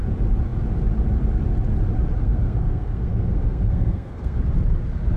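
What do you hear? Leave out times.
Dodge Ram's Cummins turbodiesel with a straight-pipe exhaust droning steadily from inside the cab while cruising, over tyre and road noise.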